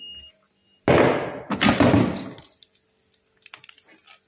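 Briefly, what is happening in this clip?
Round Thai eggplants, chilies and eggs being dropped and tipped into an air fryer's basket.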